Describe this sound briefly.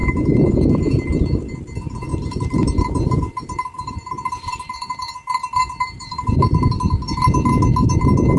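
A herd of goats on the move.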